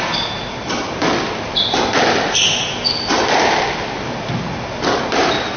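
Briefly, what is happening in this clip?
Squash rally.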